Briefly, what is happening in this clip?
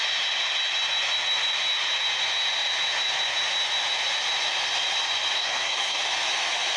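Boeing 747-400 freighter's GE CF6 turbofan engines running at taxi power: an ear-piercing, hard metallic whine with steady high tones over a broad jet rush.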